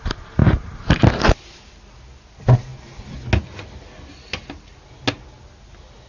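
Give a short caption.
A plastic tool case and an oscillating multitool being handled, with scattered knocks, clunks and rattles and no motor running.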